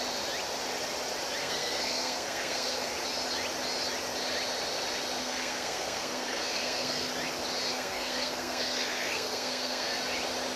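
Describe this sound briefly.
Outdoor ambience of insects chirping in short pulsed trills that come and go, over a faint steady background murmur.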